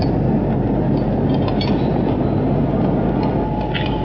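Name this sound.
vehicle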